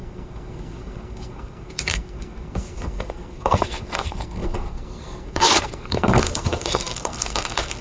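Plastic shrink wrap on a trading-card box crinkling and tearing as hands work at it, in short irregular rustles, the loudest about five and a half seconds in. A sharp click comes about one and a half seconds in, after a quiet start.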